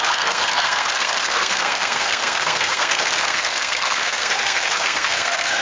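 A studio audience applauding steadily, with faint voices over it in the second half.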